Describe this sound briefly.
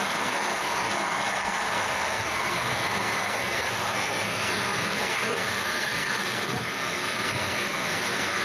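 Electric train running at speed on a main line, heard from the front cab: a steady rushing noise of wheels on rails and passing air.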